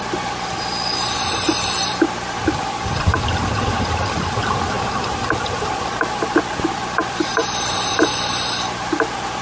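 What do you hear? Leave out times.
Underwater sound of a scuba diver breathing through a regulator.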